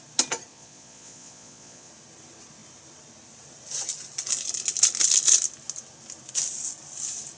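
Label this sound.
plastic packet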